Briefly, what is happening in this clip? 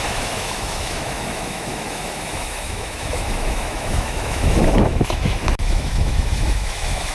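Wind buffeting the microphone over the rush of water and waves around a sailing catamaran under way. It rises and falls in gusts.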